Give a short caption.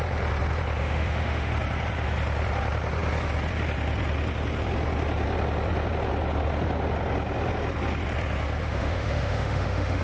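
Belarus tractor's diesel engine running steadily with a low drone, heard close up from on the tractor as it works through a weedy plot.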